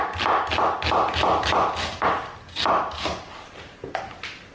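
Kitchen knife slicing through an onion and knocking on a wooden chopping board: a run of about ten sharp cuts, quick at first, then spacing out and fainter near the end.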